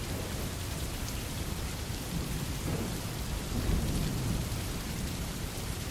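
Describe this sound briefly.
Steady heavy rainfall, an even hiss of rain on surfaces.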